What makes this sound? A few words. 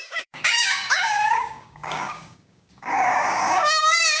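dog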